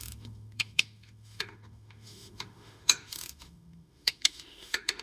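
Irregular sharp metallic clicks and clinks from a hand driver's bit working on the bolt heads of a Cummins accessory drive pulley as the bolts are checked for tightness.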